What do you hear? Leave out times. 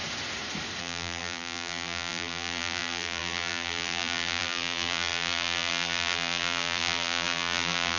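Model trains running on the layout's track: a steady rushing rumble of wheels on rail that grows gradually louder.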